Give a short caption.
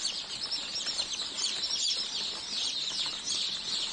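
A large flock of day-old chicks peeping constantly in the brooder, many high-pitched chirps overlapping without a break.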